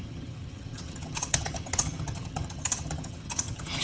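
Typing on a computer keyboard: a run of quick, irregular key clicks that starts about a second in.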